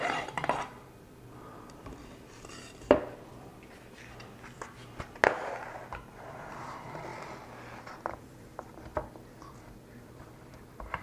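A roll of photo paper being handled and slid onto a wooden dowel spindle: soft rustling and scraping, with sharp knocks about two and a half and five seconds in.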